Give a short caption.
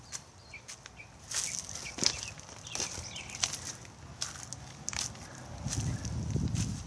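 Footsteps and handling rustle from a hand-held phone as a person walks across a yard.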